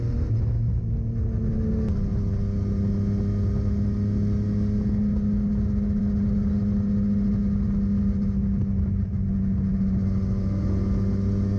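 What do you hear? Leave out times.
Yamaha three-cylinder motorcycle engine running on the road.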